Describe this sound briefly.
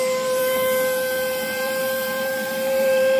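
Vacuum motor running with a steady high whine and a rush of air through the ribbed hose, sucking water off the soaked car floor pan.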